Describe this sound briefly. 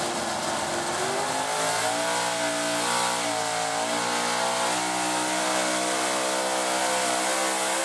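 Super stock 4x4 pull truck's racing engine at full throttle, dragging a weight-transfer sled down a dirt pulling track.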